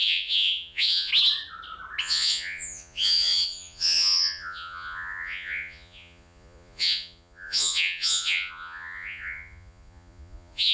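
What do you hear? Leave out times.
Orange-headed thrush singing in repeated loud bursts of varied phrases: sweeping whistles mixed with quick high chattering notes and lower warbles, broken by short pauses.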